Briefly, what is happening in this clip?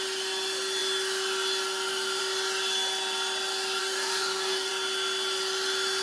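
Cordless handheld vacuum cleaner running steadily on carpet: one constant motor tone over an even airflow hiss.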